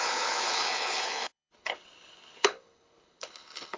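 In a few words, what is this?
table saw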